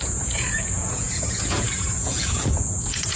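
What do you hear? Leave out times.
A steady high insect buzz from the marsh over a low wind rumble.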